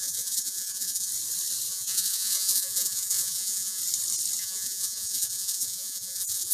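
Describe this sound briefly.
Thin-cut carne asada beef steaks sizzling on an electric indoor grill as they are turned with metal tongs.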